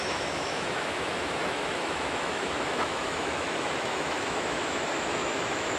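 Small mountain river flowing, a steady rush of water.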